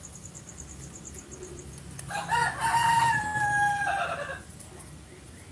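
A rooster crowing once, one long call of about two seconds that starts about two seconds in.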